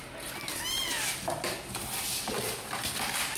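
A kitten gives one short meow about half a second in, rising then falling in pitch. After it come short scratches and knocks, which are kittens' claws scrabbling on the cardboard walls of their box.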